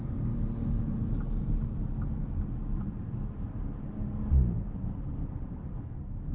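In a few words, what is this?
car engine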